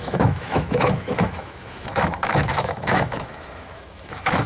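Plastic interior door panel of a GMT800 Chevrolet Silverado being pried and worked loose: a string of irregular clicks and knocks, the sharpest near the end.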